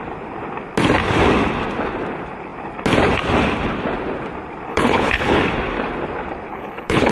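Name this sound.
firework cake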